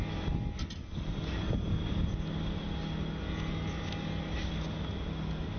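Wind buffeting the microphone over a steady low hum, with a few faint light clicks.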